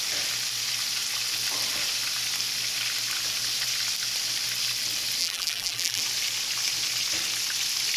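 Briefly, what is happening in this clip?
Floured whole fish frying in a skillet of hot oil: a steady sizzle with fine crackling and occasional small pops, over a steady low hum.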